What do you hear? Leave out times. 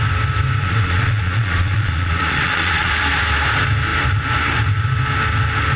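Snowmobile engine running at a steady speed under way, heard loud from on board.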